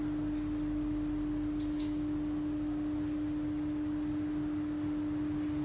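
A steady hum at one pitch, with a faint short click about one and a half seconds in.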